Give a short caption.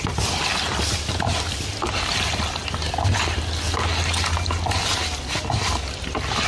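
Hands working seasoning into raw goat meat in a bowl to marinate it: irregular wet squelches and small clicks.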